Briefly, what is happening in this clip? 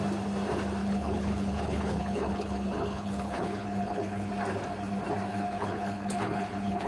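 Hotpoint Ariston and Rainford front-loading washing machines on a wash cycle: a steady drum-motor hum with clothes and water sloshing in the drums.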